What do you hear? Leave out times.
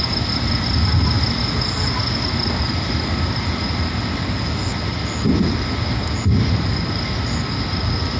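A steady, high chorus of night insects trilling.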